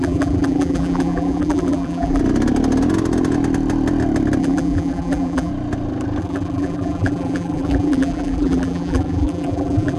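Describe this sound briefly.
1982 Fantic 240 trials bike's single-cylinder two-stroke engine running at low revs while it picks its way slowly over rocks and dirt, the revs rising and falling briefly a few times as the throttle is worked.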